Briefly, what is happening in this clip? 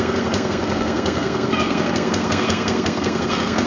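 An engine running steadily: an even hum with a fast, regular pulse.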